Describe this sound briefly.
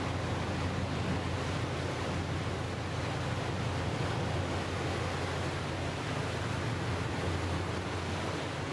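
Steady rushing of churned water from a passenger boat's wake and hull under way, with a low steady drone underneath.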